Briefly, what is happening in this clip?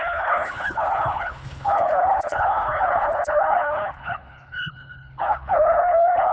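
A pack of young hounds baying together in long, overlapping chorus as they give voice out in the brush.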